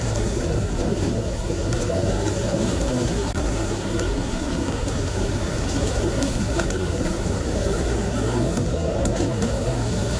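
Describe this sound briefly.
Off-road vehicle engine running at a fairly steady speed while riding a trail, with wind and trail noise over it.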